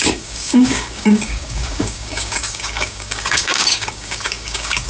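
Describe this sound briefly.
A person chewing a mouthful of bite-sized hamburger pieces in barbecue sauce, with faint mouth sounds and a few soft clicks.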